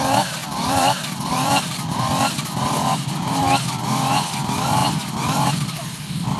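Backpack brush cutter engine running at high speed while cutting grass, its note swelling and rising in a regular cycle about one and a half times a second as the cutting head sweeps back and forth.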